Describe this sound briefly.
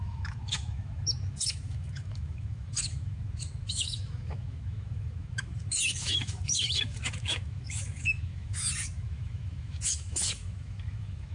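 Long-tailed macaques making short, high-pitched squeaks and chirps at irregular intervals.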